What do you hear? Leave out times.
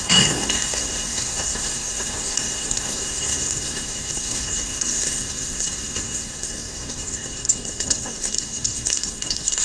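Methi aloo paratha frying in ghee on an iron tawa: steady sizzling with fine crackle, broken by a few sharp clicks of a slotted steel spatula on the tawa.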